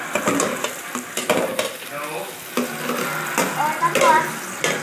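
Metal ladle stirring ginger, garlic and onion sautéing in a stainless steel pot, with a steady sizzle and frequent sharp clinks of the ladle against the pot.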